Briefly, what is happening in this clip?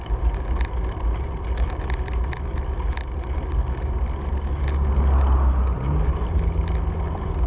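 Wind buffeting a handlebar-mounted action camera's microphone as a bicycle rolls along a paved trail, with a heavy rumble and frequent small clicks and rattles from the bike and mount over the surface.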